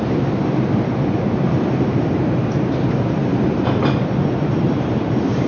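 Steady low hum and hiss of room noise, with a few faint brief sounds about two and a half and four seconds in.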